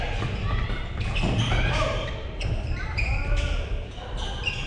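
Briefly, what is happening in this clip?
Badminton rallies in a large, echoing gym hall: repeated sharp hits of rackets on shuttlecocks and footfalls on the wooden floor, with people talking throughout.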